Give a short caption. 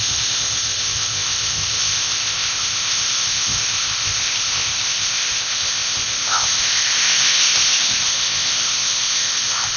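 Food sizzling steadily as it fries in a pan.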